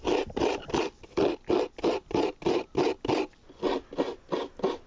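Half a coconut being scraped by hand against the serrated blade of a traditional coconut grater: steady rasping strokes, about three a second.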